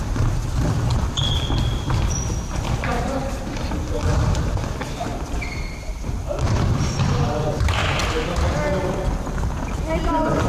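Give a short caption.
Handball game play on a wooden sports-hall floor: a ball bouncing and being caught, with running footsteps and short, high squeaks of trainers. A few sharp impacts stand out.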